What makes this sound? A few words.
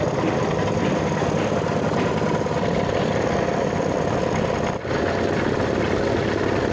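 engine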